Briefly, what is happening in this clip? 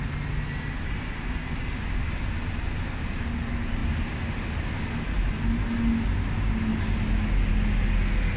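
City road traffic.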